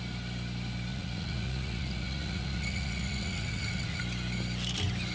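Sony reel-to-reel tape recorder switched on, giving a steady electrical hum with a faint high whine and hiss. A small click comes near the end.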